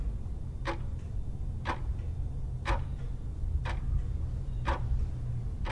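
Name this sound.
clock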